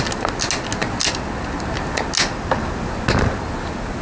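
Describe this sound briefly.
Hand wire strippers snapping shut on electrical cable in a quick, irregular run of sharp clicks as the insulation is stripped.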